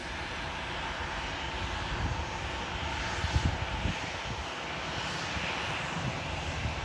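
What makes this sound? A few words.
aircraft engine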